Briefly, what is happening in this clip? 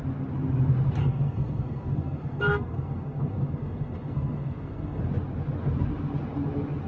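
Steady road and engine noise inside a Tata Punch's cabin at highway speed.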